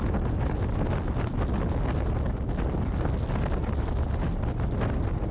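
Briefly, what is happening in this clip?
Loud, steady wind buffeting on the microphone from the propeller blast of a light taildragger on a grass strip, its engine running at low power.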